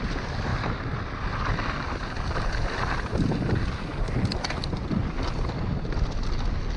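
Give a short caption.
Wind buffeting the microphone of a handlebar-mounted action camera on a fast mountain-bike descent, over the steady rumble of tyres on gravel and dirt, with scattered short rattles and knocks from the bike.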